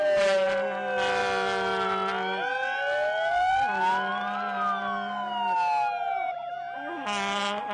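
Siren wailing, its pitch sliding slowly down, up and down again over several seconds, with a few short bursts of noise over it.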